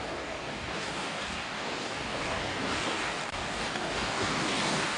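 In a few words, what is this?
water waves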